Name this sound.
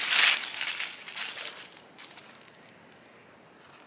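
dry leaves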